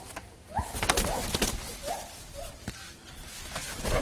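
Dogs whining in short rising squeaks, several times, with a few sharp knocks and clatter about a second in.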